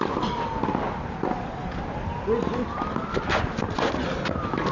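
Tennis balls struck by racket on a clay court: sharp pops of ball on strings, the loudest just after the start and several more in quick succession in the second half. A siren wails slowly up and down in the background.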